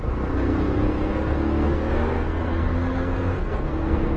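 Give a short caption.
Motorcycle engine running at a steady pitch while riding.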